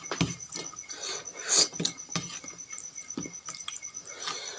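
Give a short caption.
Close-miked eating sounds of rice eaten by hand: fingers squishing and mixing rice on a steel plate, with wet chewing and lip smacks as many small irregular clicks. A faint steady high whine sits underneath.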